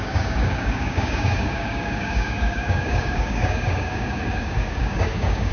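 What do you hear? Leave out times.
A JR East E531 series electric train runs slowly along the platform as it pulls into the station, its wheels giving a loud, steady rumble.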